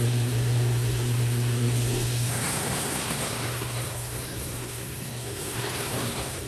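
Handheld fogger spraying disinfectant fog: a steady hiss over a low hum, swelling a little about two and a half seconds in.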